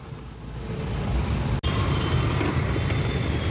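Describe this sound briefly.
Motor vehicle engine running with a steady low rumble.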